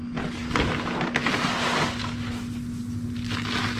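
Granular oil absorbent poured from its bag onto a puddle of spilled engine oil on a concrete floor, the granules hissing and rattling down. There are two pours: a longer one starting about half a second in, and a shorter one near the end.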